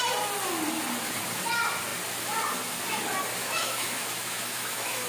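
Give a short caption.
Children playing in a swimming pool.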